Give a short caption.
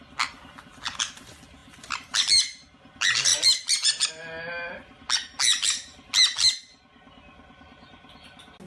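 Sun conures squawking.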